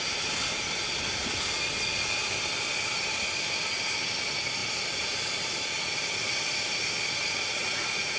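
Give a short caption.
Steady hiss of a chrome pressure lantern's burner, with a few faint clicks.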